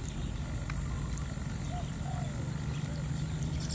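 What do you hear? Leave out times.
Steady outdoor background.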